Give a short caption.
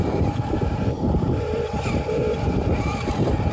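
Remote-control dump truck's electric drive motor and gearbox running steadily with a thin whine as the loaded truck drives along, over a low rumble of its wheels.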